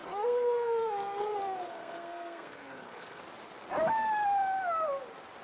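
A dog howling twice in long, slowly falling howls, the first lasting about two and a half seconds and the second starting about four seconds in. Above them, insects chirp in quick runs of short pulses, about five a second, over a faint steady rain hiss.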